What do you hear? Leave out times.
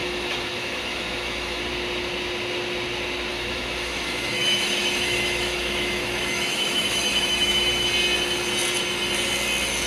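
Table saw running steadily with a constant hum.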